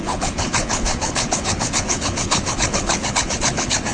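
Small hacksaw cutting through the plastic housing of a water-purifier filter cartridge, in rapid, even back-and-forth strokes.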